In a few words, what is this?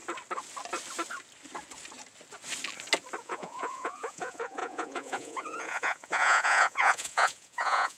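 chicken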